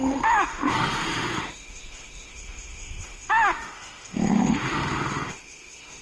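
An African buffalo bull bellows in distress twice, each short call followed by a longer hoarse sound. A lioness is clamping its muzzle, but its lower jaw is still free, so it can still breathe and bellow.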